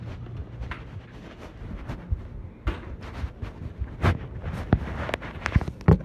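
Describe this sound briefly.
Handling noise of a phone being carried.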